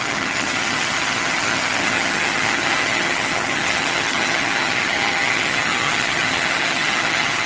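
Two tractors' diesel engines running hard and steadily under heavy load in a tug-of-war, their rear tyres spinning and digging into the dirt.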